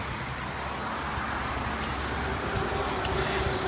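Steady low vehicle rumble with an even hiss over it. A faint steady hum joins about two and a half seconds in.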